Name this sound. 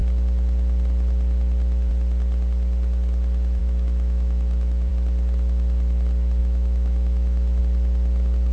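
electrical hum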